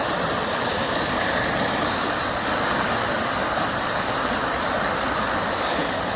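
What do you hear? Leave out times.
A small river in flood rushing steadily, its turbulent brown water churning.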